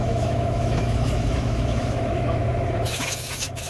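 A steady mechanical hum like an idling engine, joined about three seconds in by a sudden loud hiss that cuts out briefly and then resumes.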